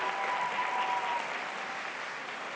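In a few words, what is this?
applause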